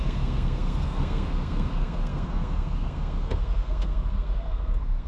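Car idling while stopped, a steady low rumble heard from inside the cabin, with a couple of faint clicks about three and a half and four seconds in.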